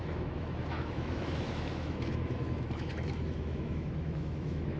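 Steady low engine hum of a party boat, with wind buffeting the microphone and a few light clicks about two to three seconds in.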